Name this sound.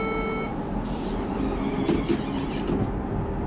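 tram doors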